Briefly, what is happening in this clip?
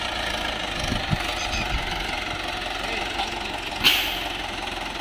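Swaraj 843 XM tractor's three-cylinder diesel engine running steadily under heavy load while stuck in deep sand with a loaded trolley.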